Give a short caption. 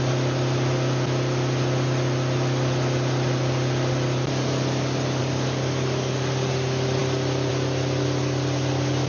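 Powerboat engine running steadily at cruising speed.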